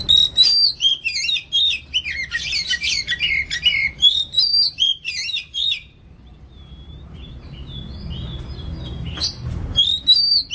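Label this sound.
magpie-robin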